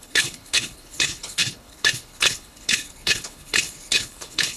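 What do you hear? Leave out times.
3D-printed plastic Swiss lever escapement ticking as its balance wheel swings. A few faint ticks come first.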